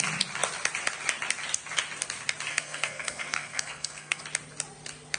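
Scattered audience applause, hand claps coming irregularly several times a second and thinning out toward the end.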